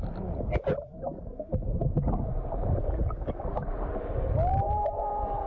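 Water splashing and rushing around a whale surfacing beside a boat, over a low rumble. Near the end there is a rising, then held tone lasting about a second.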